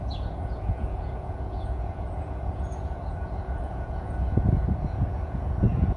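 Approaching locomotive: a steady low rumble that swells twice, about four and a half and five and a half seconds in, then drops away suddenly just before the end.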